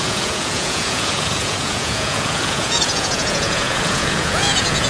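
Steady rushing noise with a low rumble underneath. A few short, faint chirps that rise and fall sound near the middle and again near the end.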